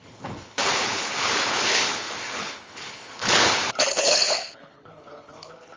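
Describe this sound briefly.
A long rustling noise as a mattress is handled.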